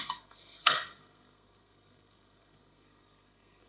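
Computer keyboard keystrokes: a few key presses in the first second, ending in one louder, sharper press about a second in as the typed command is entered. Quiet room tone follows.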